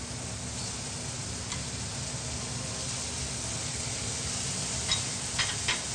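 Venison steaks sizzling steadily as they sear in a hot oiled frying pan, over a steady low hum. A few short clicks of the metal tongs against the pan come about four and a half to five and a half seconds in.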